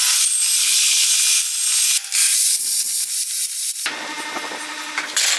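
Table saw cutting a notch into a pine strip: a loud hissing noise of the blade through the wood in several short passes that stop sharply. From about three and a half seconds in it is quieter, with a faint steady hum and a sharp knock near the end.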